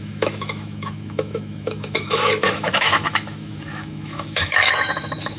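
Steel kitchen knife clinking and scraping against tin cans and their metal lids as the lids are prised up, with a sharp metallic clank about four and a half seconds in that rings briefly. A low steady hum runs underneath.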